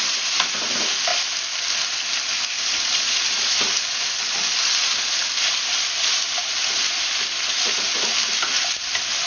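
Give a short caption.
Pork, onion and mushrooms sizzling steadily in a hot nonstick frying pan as they are stir-fried, with scattered light knocks of wooden chopsticks against the pan.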